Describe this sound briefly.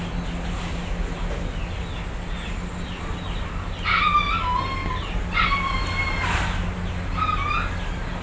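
Chickens calling faintly in the farmyard.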